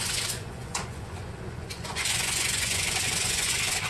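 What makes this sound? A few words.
sandpaper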